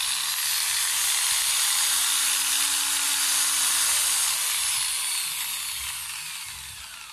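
Generic electric angle grinder running unloaded at full speed, then switched off about four and a half seconds in and winding down with a falling whine. Off load it spins normally; its fault, a lack of power, shows only when grinding metal.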